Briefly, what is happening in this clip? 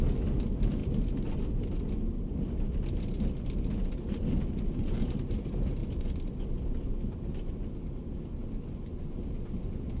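Daihatsu Terios heard from inside the cabin while driving: a steady low engine and road-noise rumble.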